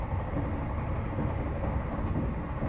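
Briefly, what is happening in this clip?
Interior running noise of a JR Hokkaido 721 series 4000-subseries electric train (Toshiba GTO inverter) at speed between stations: a steady rumble of wheels on rail.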